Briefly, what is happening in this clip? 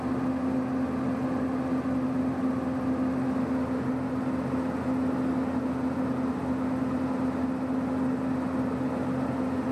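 Stationary locomotive's machinery running steadily with a constant hum, mixed with the rush of compressed air escaping from a leaking UL valve that has cut off its tractive effort.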